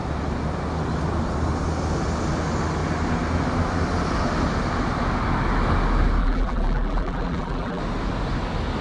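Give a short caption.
Steady outdoor traffic noise.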